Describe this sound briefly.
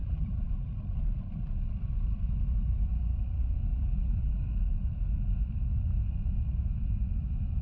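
Motorcycle engine running steadily under way, with a heavy low rumble throughout.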